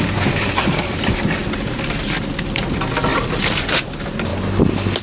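A Jeep Grand Cherokee driving slowly over a rough, rutted dirt track, heard from inside the cab: a steady engine hum with scattered clicks and knocks from the body and cabin as it jolts over bumps, the loudest knock about four and a half seconds in.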